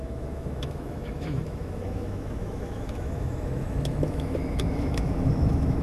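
Gulfstream G150 business jet's Honeywell TFE731 turbofans heard from the cockpit, with a low rumble that grows steadily louder and a faint whine rising in pitch from about halfway through, as the engines spool up on the runway. Several sharp clicks and knocks come through over it.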